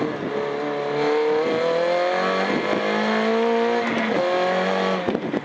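Rally car engine heard from inside the cabin, working hard through a chicane: the pitch rises as it accelerates, drops back briefly a few times and climbs again.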